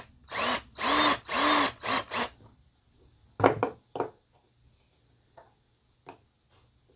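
Cordless drill with a long 1/8-inch bit drilling a shallow hole in wood in about six short trigger pulses, the motor spinning up and winding down each time. A couple of knocks and a few faint clicks follow.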